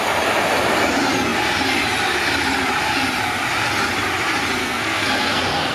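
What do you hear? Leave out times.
A train passing at high speed.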